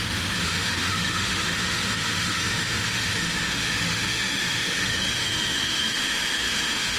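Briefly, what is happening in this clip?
Cordless portable band saw (portaband) cutting through the cast-aluminium exhaust spigot of a Harley-Davidson Panhead cylinder head.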